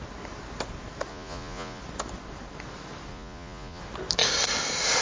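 Laptop keyboard being typed on: a handful of faint, sparse key clicks over the first couple of seconds while logging in. About a second before the end comes a short, soft rushing noise.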